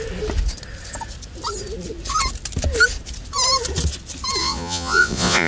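Miniature Pinscher puppies whining: a run of short, high whimpers that bend up and down in pitch. A brief louder burst comes near the end.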